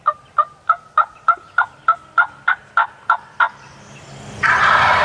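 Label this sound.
wild turkey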